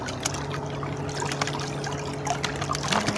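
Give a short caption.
Fisher 55 12-volt electric trolling motor running under the boat with a steady hum over the wash of its propeller and the water along the hull.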